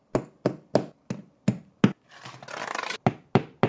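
Hammer striking at a wall: six quick blows, then about a second of rough scraping, then three more blows.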